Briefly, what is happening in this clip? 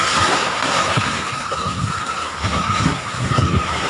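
Small sea waves splashing and sloshing against the shore, in a continuous wash with irregular surges.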